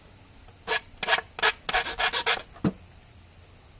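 Hand file scraping on the end of a steel-wire crank: a quick run of about eight strokes over nearly two seconds, then a single knock.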